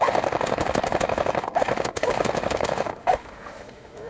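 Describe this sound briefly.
Airsoft rifle firing rapid full-auto bursts close to the microphone: a short burst.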